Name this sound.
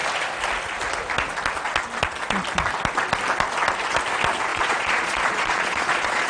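applause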